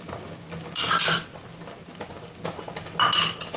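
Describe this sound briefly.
Kitchen utensils and dishes clinking against a stainless steel cooking pot.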